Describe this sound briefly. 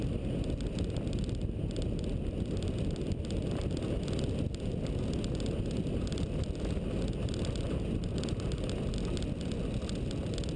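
Nissan GU Patrol with its TB45 4.5-litre straight-six petrol engine driving along a dirt forest track. Engine, tyre and wind rumble come through an outside-mounted camera microphone.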